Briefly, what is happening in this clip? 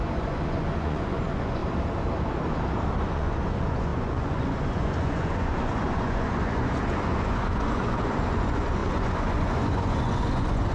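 City street traffic: a steady wash of road noise from passing vehicles.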